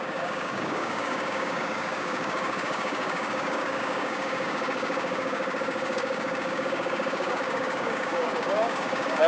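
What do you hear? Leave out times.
Small Honda Pro-kart engines idling steadily, a continuous even buzz.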